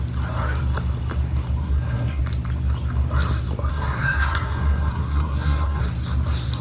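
Close-miked chewing of sauce-covered fried chicken wings, with small wet mouth clicks and smacks, over a steady low hum. About four seconds in there is a brief high-pitched vocal sound, a hum or whimper from the heat of the sauce.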